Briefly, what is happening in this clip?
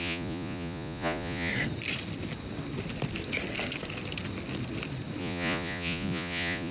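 Knife slicing a grilled rib steak on a wooden cutting board: faint soft tearing through the meat, with scattered clicks as the blade meets the board.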